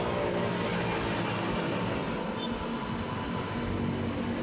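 Steady street traffic noise with vehicle engines running.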